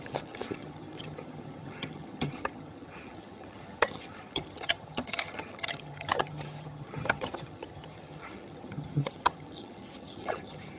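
Scattered light clicks and taps of handling: a plastic oil bottle set down on a wooden table and hands on a strimmer's plastic engine housing.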